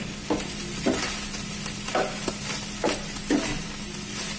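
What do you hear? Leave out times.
Chopped boiled chicken gizzards frying in hot oil in a frying pan: a steady sizzle, with irregular clicks and scrapes of a spatula stirring them against the pan.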